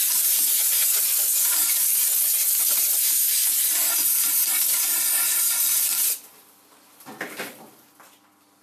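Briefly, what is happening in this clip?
A few scattered metal clinks and knocks.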